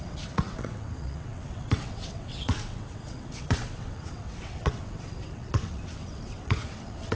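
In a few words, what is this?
basketball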